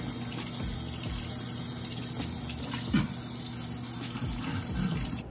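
Kitchen faucet running steadily, its stream falling onto a man's mouth as he drinks straight from it over a stainless-steel sink. One brief sharp sound a little past halfway.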